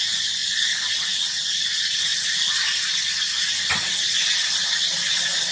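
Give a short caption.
Steady high-pitched insect chorus.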